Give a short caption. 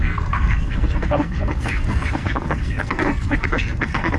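Ducks quacking.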